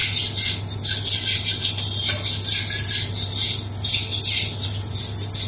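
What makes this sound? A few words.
scrubbing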